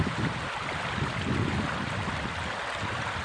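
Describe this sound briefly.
Shallow creek water rushing and splashing over stones where it pours out of a culvert pipe, a steady rush.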